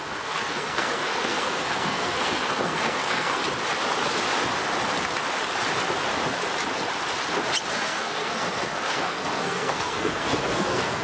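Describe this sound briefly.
Water rushing and splashing past the hull of a Telstar 28 trimaran under sail, with wind buffeting the microphone.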